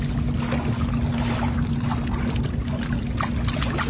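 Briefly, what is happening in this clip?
A boat's engine running steadily with a low hum, with scattered light knocks and clicks over it.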